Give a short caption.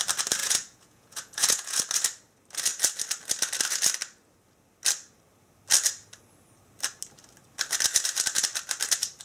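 GAN 356 Air UM 3x3 speedcube being turned fast by hand: rapid plastic clicking and clacking of the layers in dense bursts, broken by several short pauses.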